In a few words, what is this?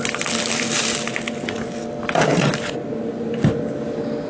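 vacuum sealer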